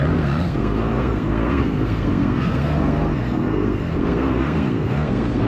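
Yamaha YZ250FX dirt bike's 250 cc four-stroke single-cylinder engine under race throttle, its pitch rising and falling again and again as the rider opens and closes the throttle.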